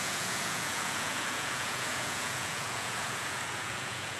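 Heavy rain on a flooded road as cars drive through the standing water: a steady dense hiss of rain and tyre spray with a low engine hum beneath, easing slightly near the end.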